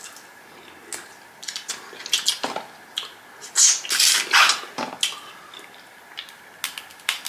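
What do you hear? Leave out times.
Crab legs being cracked and picked apart by hand close to the microphone: an irregular string of short shell cracks and wet clicks, with a few louder snaps.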